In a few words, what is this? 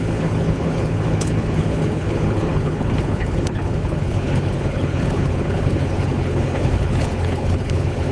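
vehicle engine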